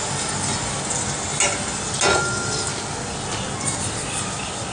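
Hot oil sizzling steadily as deep-fried badhusha are lifted out of a steel kadai on a wire spider skimmer. Two sharp metal clinks, about a second and a half and about two seconds in, the second ringing briefly.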